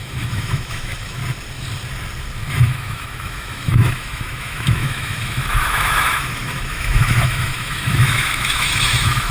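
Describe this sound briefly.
Skis sliding over groomed snow: an uneven low rumble.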